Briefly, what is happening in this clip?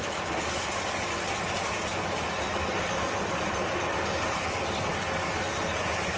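Electric meat grinder motor running steadily while grinding plastic fidget-toy light bulbs.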